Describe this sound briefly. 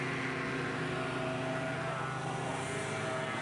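Hovercraft engines and propeller fans running in a steady drone.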